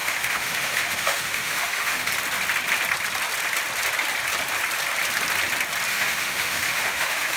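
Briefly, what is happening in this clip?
Heavy rain pouring steadily onto trees and foliage, a dense, even hiss.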